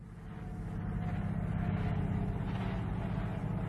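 A vehicle engine running steadily at a low, even pitch, fading in over the first second.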